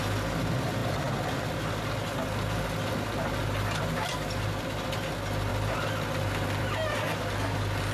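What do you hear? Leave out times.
JCB backhoe loader's diesel engine running steadily as the rear backhoe arm digs into earth.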